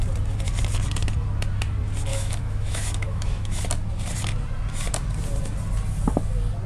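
Card pull-tab of a children's pull-the-tab book slid back and forth, a run of short papery swishes, then the stiff page turned near the end.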